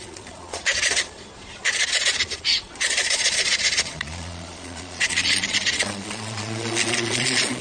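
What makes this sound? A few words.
knife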